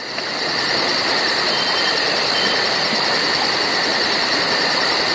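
Crickets chirping: a very high trill pulsing about five times a second over a steady hiss, fading in at the start.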